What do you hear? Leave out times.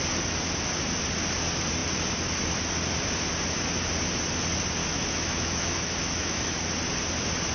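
Steady rushing airflow with the drone of a Van's RV-10's engine and propeller underneath, picked up by a camera mounted outside under the wing, so the wind noise is the loudest part and nothing changes throughout.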